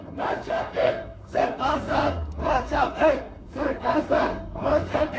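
Crowd of protesters chanting a short slogan in unison, the phrase repeated three times in a steady rhythm.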